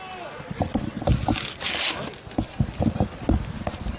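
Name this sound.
knocking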